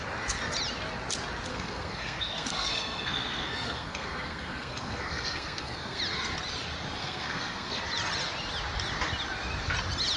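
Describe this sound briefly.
Many small birds chirping and calling.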